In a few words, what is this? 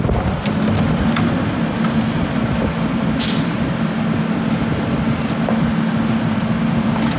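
garbage truck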